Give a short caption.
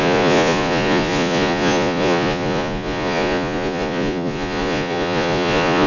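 Coal hopper cars of a BNSF coal train rolling past close by: a steady rumble of steel wheels on rail, with scattered clicks and clacks as the wheels pass over the track.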